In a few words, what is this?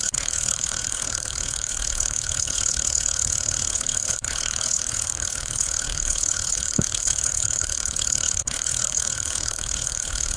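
fidget spinner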